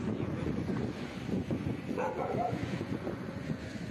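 A dog's short bark about two seconds in, over steady wind noise on the microphone.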